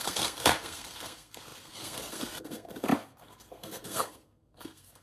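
Plastic mailing bag crinkling and tearing as a parcel is opened by hand, then a small cardboard box being pulled open. The rustles come in irregular bursts, loudest near the start and again about three seconds in.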